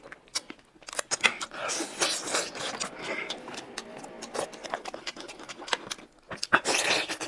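Plastic snack packets crinkling and being torn open, with scattered clicks and rustles. A burst of crinkling about three quarters of the way through, along with biting and chewing of food.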